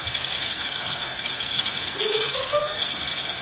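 Bathroom sink tap running in a steady hiss, with a couple of short, faint rising tones about two-thirds of the way through.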